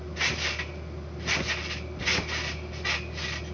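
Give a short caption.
Someone bouncing on a backyard trampoline.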